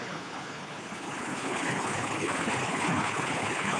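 Fast-flowing river rushing over rocks, a steady hiss of running water that grows a little louder between one and two seconds in.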